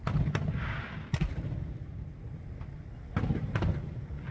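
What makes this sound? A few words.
fireworks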